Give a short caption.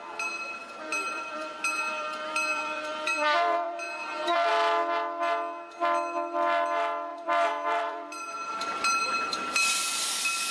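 GE C30-7A diesel-electric locomotive sounding its air horn in a series of short and long blasts as it passes hauling a passenger train.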